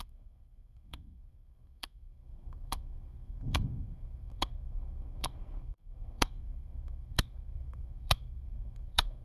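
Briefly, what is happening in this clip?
Big Ben Moon Beam alarm clock ticking.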